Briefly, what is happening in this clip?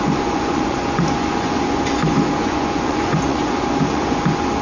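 Water dripping.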